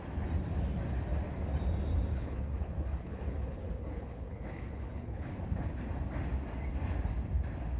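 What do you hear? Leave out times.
Tobu Isesaki Line train crossing a steel truss railway bridge.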